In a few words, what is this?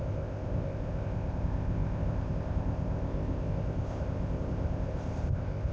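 heat pump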